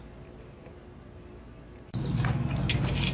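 A faint, steady high-pitched tone over quiet room noise. Nearly two and a half seconds in, the sound jumps louder with a low hum, and a few sharp clicks follow as a rabbit starts nibbling a piece of peach on newspaper.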